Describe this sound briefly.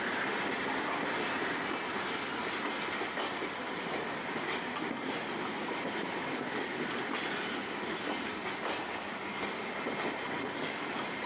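Passenger coaches of a diesel-hauled train running past close by at speed: a steady rumble with sharp wheel clicks over the rail joints.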